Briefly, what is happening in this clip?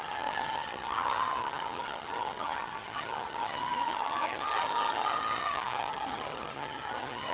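Crowd of spectators calling out and cheering, many voices overlapping indistinctly over a steady wash of background noise.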